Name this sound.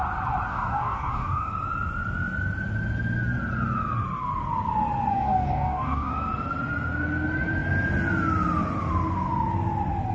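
fire truck siren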